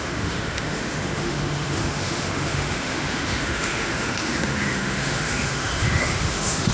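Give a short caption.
Wind on a phone microphone over a steady outdoor background rumble, with a few scattered faint clicks and chirps.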